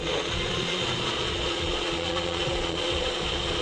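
NutriPro bullet blender's motor blending fruit and water into a smoothie in its jar. It starts right at the beginning, runs steadily, and cuts off near the end.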